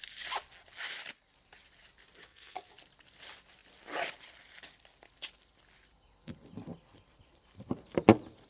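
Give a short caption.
Scattered knocks, taps and clinks of hand food preparation.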